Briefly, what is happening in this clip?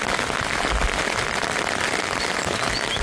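Rain falling on a tent: a steady hiss of rain with many separate drops striking the fabric.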